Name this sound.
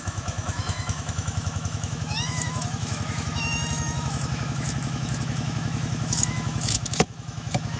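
motorcycle engine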